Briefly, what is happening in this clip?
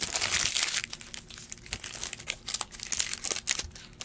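Foil wrappers of 2015 Gridiron Kings football card packs crinkling and tearing as they are ripped open by hand, with a few light knocks among the rustle.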